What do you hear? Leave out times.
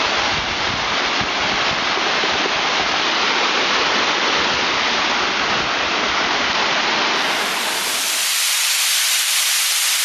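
Rushing water of a mountain waterfall pouring over rock slabs, a steady, even noise.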